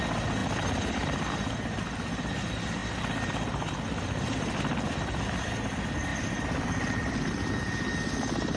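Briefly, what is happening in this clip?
Large Mi-17-type military transport helicopter running on a helipad with its rotors turning: a steady, loud rotor and engine noise with a thin high whine held over it.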